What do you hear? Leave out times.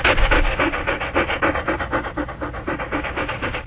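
Golden retriever panting.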